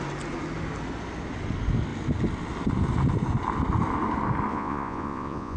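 Wind buffeting an outdoor microphone over a steady background rush, with a run of gusty low thumps from about one and a half seconds in.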